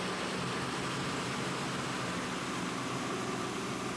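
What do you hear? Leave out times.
Small diesel tractor engine running steadily as the cage-wheeled tractor works a flooded rice paddy.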